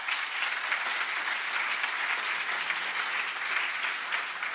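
Audience applauding: many hands clapping steadily at the end of a talk.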